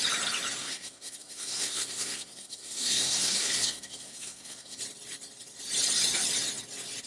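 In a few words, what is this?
pouring liquid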